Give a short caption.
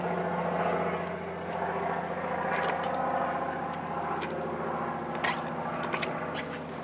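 Small engine running steadily at idle on a ramp-mounted kayak launcher.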